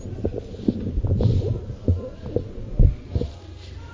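A run of irregular dull thumps over low rumbling, the loudest about three seconds in.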